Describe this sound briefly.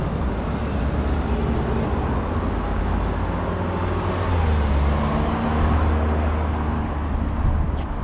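Road traffic.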